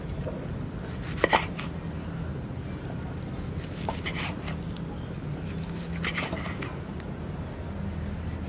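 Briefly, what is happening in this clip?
A few scattered short clicks and knocks, in about six brief clusters, over a faint steady low hum.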